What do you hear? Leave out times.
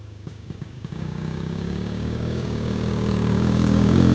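Romet Router WS50 50 cc motorcycle engine riding off-road.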